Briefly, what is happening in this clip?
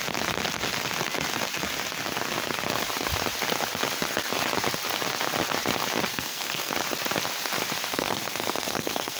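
Steady rain falling into puddles of standing water on a flooded lane and grass: a dense, even patter of drops hitting water.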